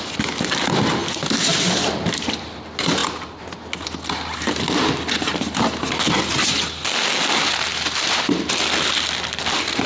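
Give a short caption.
Plastic packaging and a cardboard box rustling and crinkling in irregular bursts as parts are unpacked by hand.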